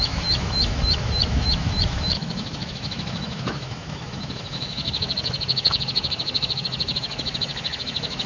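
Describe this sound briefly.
Small wild animal calling.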